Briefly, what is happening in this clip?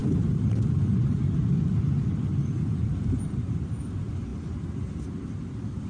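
Cabin noise inside a moving car.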